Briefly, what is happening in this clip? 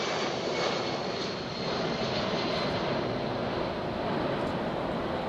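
Boeing C-17 Globemaster III's four Pratt & Whitney F117 turbofans at takeoff power through the takeoff roll and climb-out.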